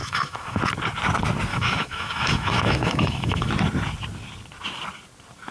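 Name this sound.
grass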